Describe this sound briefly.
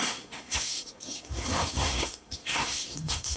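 Kinetic sand crunching and crumbling as a plastic spring toy's coils are pressed into it and dragged through it, with the plastic coils clicking.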